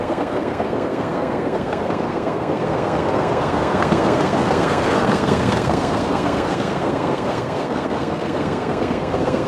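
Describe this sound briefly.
Wind rushing over a helmet-camera microphone on a moving 1987 Suzuki GSX-R 750 motorcycle, with the bike's running and tyre noise beneath.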